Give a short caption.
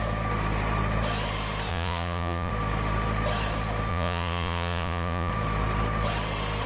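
Tractor engine running steadily with a machine driven off it.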